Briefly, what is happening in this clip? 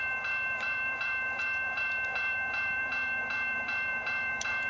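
Level-crossing warning bell ringing steadily in a quick regular pulse. Over it, the approaching Canadian Pacific freight locomotive's multi-note air horn sounds the crossing signal.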